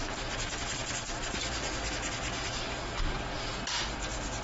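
Toothbrush bristles scrubbing small plastic relay contact parts in quick, faint, scratchy strokes. About three seconds in comes a dull thump, then a sharp click shortly after.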